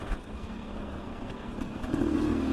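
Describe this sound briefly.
2021 Husqvarna TE250i fuel-injected two-stroke single-cylinder dirt bike engine running under load on rough trail.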